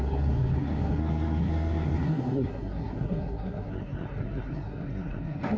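Engine and machinery of a truck-mounted borehole drilling rig running steadily. A deep drone drops away a little over two seconds in. Voices shout briefly near the end.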